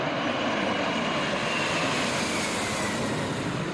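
Aircraft flying past: a steady engine roar with a faint whine that falls in pitch through the middle.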